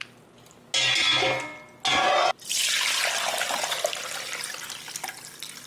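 Two loud scrapes, then chicken bone broth pouring from a heavy pot through a fine-mesh strainer into a glass container. The pour is a steady splashing that slowly tapers off.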